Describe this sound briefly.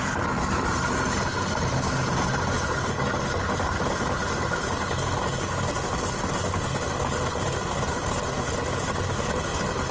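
Electric stand mixer running steadily on medium-high speed, its beater whipping butter and cream cheese in a steel bowl.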